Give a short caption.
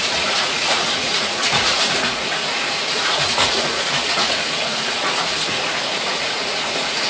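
Bathtub faucet running into a partly filled tub: a steady rush of falling water, with a few brief louder splashes as a kitten's paw swipes through the stream.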